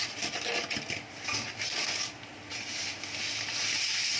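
Rustling and crinkling of a laptop's white protective wrapping as it is handled and pulled off, with scattered light taps and clicks. A longer swishing rustle comes about three and a half seconds in.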